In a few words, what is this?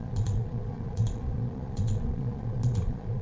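computer mouse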